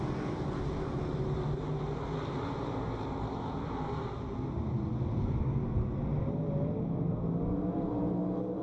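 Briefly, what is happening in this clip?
A field of dirt modified race cars racing on a dirt oval. Several V8 engines are heard at once, rising and falling in pitch as the cars go down the straights and through the turns.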